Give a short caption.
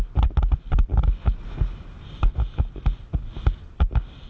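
Horse cantering on sand footing: a steady rhythm of low, dull hoofbeat thumps, with the jolts of the ride, heard through a rider's helmet camera.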